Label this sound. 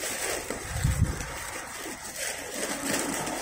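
plastic bag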